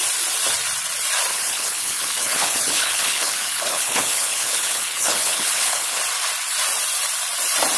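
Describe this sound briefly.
Polao frying in a metal kadai, a spatula stirring and scraping it through the pan over a steady sizzling hiss.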